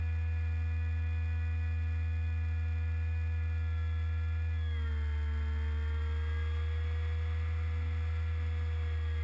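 Parkzone Icon A5 RC plane's electric motor and propeller, close to an onboard camera: a steady whine over a low hum. The pitch eases slightly lower about four and a half seconds in and climbs sharply near the end as the motor speeds up.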